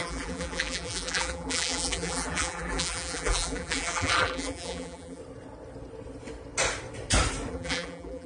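Scattered rustles, taps and soft knocks from handling raw flounder fillets on parchment paper while seasoning them with a shaker. The sounds are busy for the first half and sparser after, with a few sharper knocks near the end.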